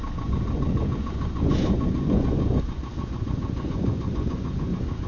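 A vehicle's engine running steadily as it rolls along at low speed, a low rumble with a faint steady whine, swelling louder for about a second around one and a half seconds in.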